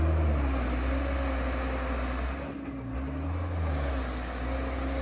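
Mitsubishi Fuso light truck's diesel engine running with a steady drone as the loaded truck sits stuck in mud. It eases off briefly about halfway through, then picks up again.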